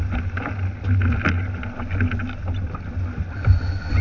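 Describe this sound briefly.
Wind buffeting the camera microphone with a heavy low rumble, over water rushing along the hull of a sailboat under way, with scattered knocks.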